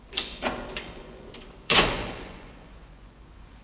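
Elevator door of an old Graham Brothers lift: a few light clicks, then a loud slam about two seconds in that rings and dies away over about a second.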